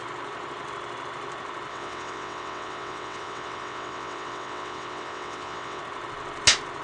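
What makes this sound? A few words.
film projector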